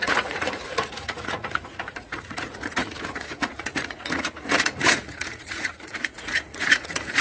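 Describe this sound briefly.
A homemade tracked robot's drive motors whirring and its track links clattering fast as it drives and climbs over wooden beams.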